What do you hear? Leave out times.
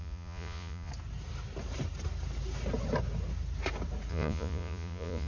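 Knocks and rustling of sleeping mats and bedding being laid out in a car's cargo area, over a steady low hum.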